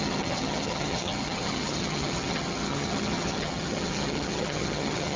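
Closed-loop cooling tower running: fans and spray water making a loud, steady rushing noise with a low hum underneath, and a few light clicks.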